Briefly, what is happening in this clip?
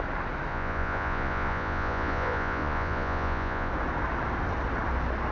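A car's engine and road noise as it moves at low speed.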